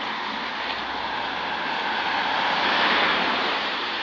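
A vehicle passing by, its noise swelling to its loudest about three seconds in and then easing off.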